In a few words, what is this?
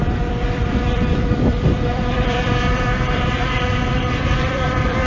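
outboard motor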